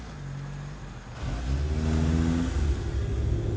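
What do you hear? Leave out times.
A few light footsteps.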